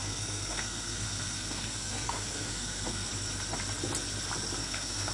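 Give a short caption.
Rice and chicken pulao boiling in an open pressure cooker on high flame, a steady bubbling hiss with faint scattered pops as the water boils off, while a wooden spatula stirs through the pot.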